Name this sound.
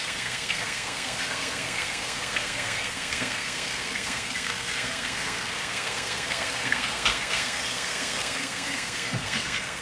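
deep frying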